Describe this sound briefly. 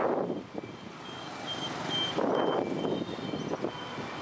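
Dense street traffic of motor scooters and cars passing close by, the engine noise swelling several times as vehicles go past.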